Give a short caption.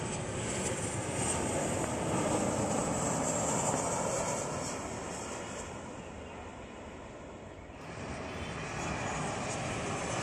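Jet airliners' engines on landing approach passing low and close.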